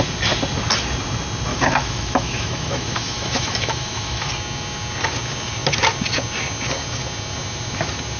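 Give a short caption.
Scattered light clicks and taps of plastic as gloved hands pry open the factory tube's quick-connect clip, which is already broken, to work it off the intake elbow.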